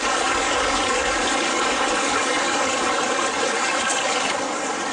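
Shallow stream water trickling and splashing over stones, a steady rushing hiss that gets a little softer about four seconds in.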